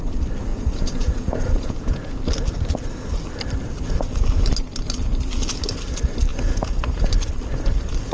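Mountain bike rolling over a dirt trail strewn with dry leaves: tyres crackling through the leaves and the bike rattling over bumps, with scattered sharp ticks and a low rumble throughout.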